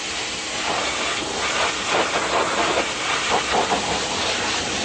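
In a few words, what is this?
pressure washer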